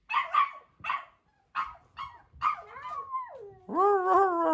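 Chow chow puppies yapping: about six short, sharp barks in quick succession, then a long whining call that wavers and falls in pitch near the end.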